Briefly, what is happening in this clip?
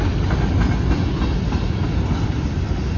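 Empty open-top coal cars of a freight train rolling steadily past close by, steel wheels running on the rails.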